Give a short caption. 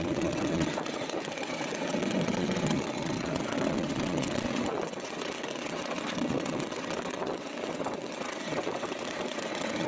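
Large two-stroke chainsaw running in a chainsaw mill, ripping a lengthwise slab cut through a log, its tone shifting now and then through the cut.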